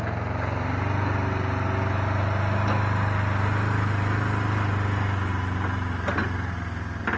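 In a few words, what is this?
vehicle engine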